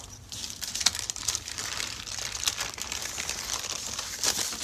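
Thin, damp paper crinkling and crackling as it is lifted and turned over by hand.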